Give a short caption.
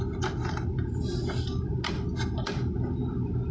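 Plastic clicks and clacks of a Traxxas 4-Tec RC car being handled as its plastic body shell is fitted back onto the chassis and pinned with body clips.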